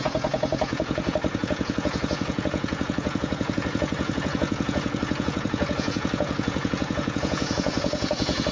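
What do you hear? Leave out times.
Engine-driven portable circular sawmill running steadily, with a rapid even engine beat, as its large blade rips lengthwise along a wooden beam.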